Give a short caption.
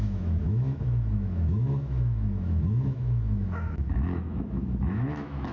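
BMW G82 M4's twin-turbo straight-six revved in short, repeated throttle blips through a Fi Exhaust valvetronic catback with catless downpipes and its exhaust valves open.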